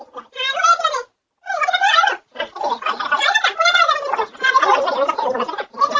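A person whining and whimpering without words, high-pitched with a wavering pitch, in long unbroken stretches after a short first cry.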